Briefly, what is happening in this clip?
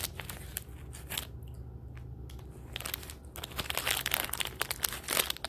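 Plastic snack wrapper crinkling and crackling as it is handled and opened.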